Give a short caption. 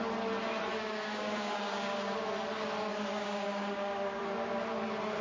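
Racing touring cars' engines running hard along the circuit, heard from trackside as a loud, steady engine note that holds its pitch with no clear rise or fall.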